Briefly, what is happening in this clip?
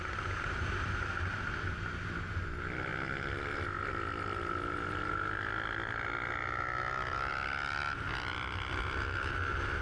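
Motorcycle riding at speed: heavy wind rumble on the camera microphone over a running engine, with a steady high tone.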